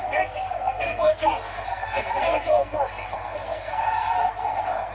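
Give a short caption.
Voices in an ice hockey arena: many people shouting and talking over one another during a scuffle at the boards.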